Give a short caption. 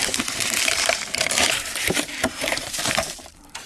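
Close-up crinkling and shaking of plastic instant-noodle seasoning sachets as they are flicked, torn open and emptied into a cup ramen.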